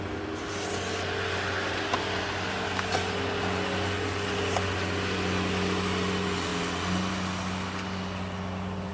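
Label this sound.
cordless drill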